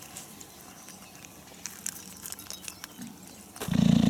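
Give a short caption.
African wildcat kitten eating dry cat pellets from a steel bowl: faint crunching with scattered sharp clicks.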